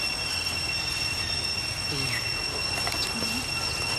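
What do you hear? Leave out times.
Outdoor ambience dominated by a steady, high-pitched insect drone held on one pitch over a low rumble, with a few faint, short descending chirps.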